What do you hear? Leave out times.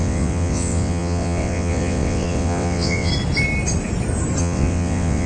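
Wild birds calling in the bush with scattered short, high chirps over a quiet outdoor background.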